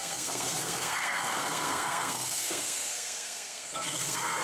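Heavy corded drill driving a conical tenon cutter onto the end of a peeled aspen log: the motor runs under load while the blade shaves the wood down into a round tenon. It starts abruptly, eases for a moment just before four seconds in, then bites again.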